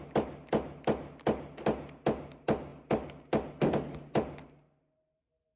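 Rapid string of gunshots from a firearm fired at a range: about a dozen evenly spaced shots at roughly three a second, each with a short ringing tail, stopping about four seconds in.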